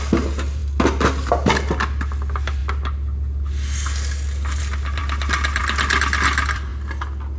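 A metal pencil tin clicking and knocking as it is handled and opened, then loose green sequins rattling out of the tin into a glass bowl for about three seconds, and one sharp click near the end as the tin is snapped shut.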